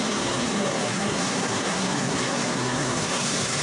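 Steady road noise inside a moving car on a wet highway: tyres hissing on the wet pavement over a low engine hum, with a brief swell of hiss near the end.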